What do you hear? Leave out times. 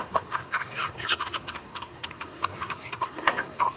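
Young Golden Comet chicks peeping in many short, high, rapid calls while being caught and handled in a stock-tank brooder.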